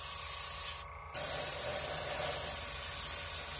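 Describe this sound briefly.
Airbrush spraying gunmetal silver base coat in a steady hiss.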